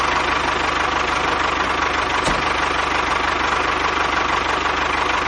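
Mini toy tractor running steadily, giving a fast, even engine-like chugging.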